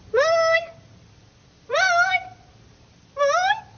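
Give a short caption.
A Muppet character's high-pitched voice giving five short calls that rise in pitch, with pauses between them.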